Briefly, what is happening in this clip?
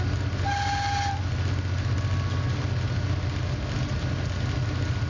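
Diesel locomotive heard from inside the cab, its engine and running gear giving a steady low drone.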